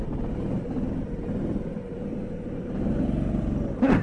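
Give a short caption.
Kart engine running hard while lapping.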